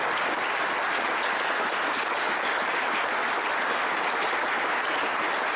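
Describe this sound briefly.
Large crowd applauding, a steady, loud clapping that holds without a break.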